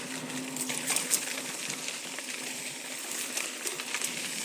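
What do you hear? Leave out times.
Intense ACV mountain bike rolling fast down a dry dirt singletrack: tyres running over loose dirt and gravel, with chain and frame rattling and sharp knocks over bumps.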